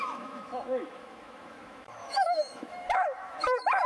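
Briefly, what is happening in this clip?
Excited sled dogs barking and yipping.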